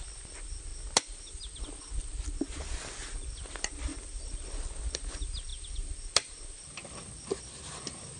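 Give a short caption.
Camping gear being handled inside a fabric tent room.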